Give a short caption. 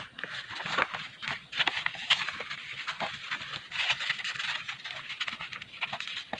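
Origami paper rustling and creasing under fingers as a square sheet is folded and pressed flat, in faint, irregular scrapes and swishes with scattered light ticks.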